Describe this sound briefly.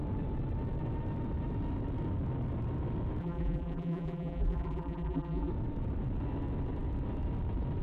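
Brushless motors of a small 3-inch FPV quadcopter in flight, heard from on board the drone: a loud, steady rushing noise with a whine whose pitch wavers slightly as the throttle shifts.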